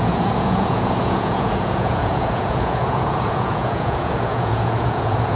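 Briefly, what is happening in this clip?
Outdoor ambience: a steady low hum under a faint even hiss, with a handful of short, very high chirps scattered through, about eight in all.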